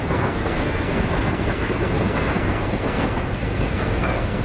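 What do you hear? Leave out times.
Freight train rolling past, a steady heavy rumble with the wagons' wheels clicking over the rail joints.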